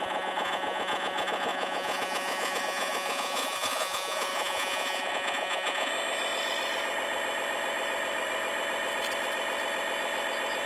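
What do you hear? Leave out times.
Simulated diesel engine sound from a 1/14-scale RC model's sound unit, idling steadily.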